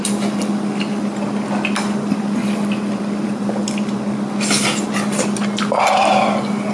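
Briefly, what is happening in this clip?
Eating pho: noodles and broth slurped in several short bursts.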